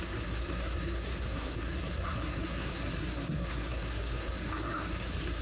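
Steady low hum of an idling vehicle engine, with a few faint high chirps and one dull thump about three seconds in.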